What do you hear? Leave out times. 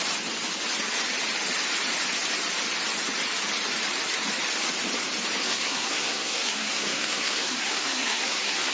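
Heavy hailstorm: hailstones pelting down onto the ground and foliage in a steady, dense rush.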